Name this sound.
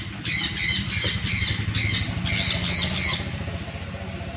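conure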